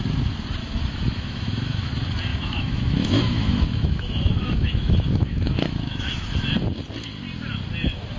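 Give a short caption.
Trials motorcycle engine running at a low idle, blipped up in short throttle rises several times and dropping back each time, over the chatter of a crowd.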